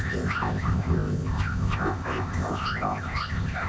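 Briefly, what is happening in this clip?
Many dogs barking and yapping at once, the calls overlapping in a constant din, with a murmur of voices and a steady low rumble underneath.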